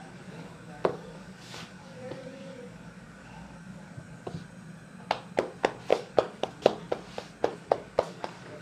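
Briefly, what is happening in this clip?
A rolling pin knocking and tapping against the board while puran poli dough is rolled out.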